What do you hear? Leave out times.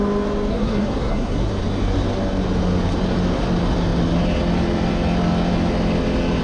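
FIA MGB race car's four-cylinder B-series engine at high revs, heard from inside the car.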